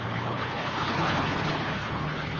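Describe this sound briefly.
Heavy tipper lorry driving past close by.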